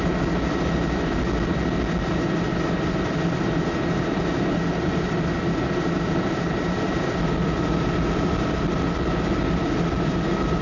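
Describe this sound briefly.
Helicopter in flight, heard inside the cabin: a loud, steady drone of engine and rotor with a thin high whine held at an even pitch.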